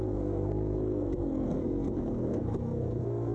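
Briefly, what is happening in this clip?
Trail dirt bike engine running under load, its revs rising and falling as the rider works the throttle along the trail.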